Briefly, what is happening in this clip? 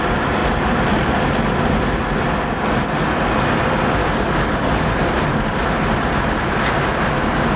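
Steady road noise from a moving car: an even rush that holds level throughout.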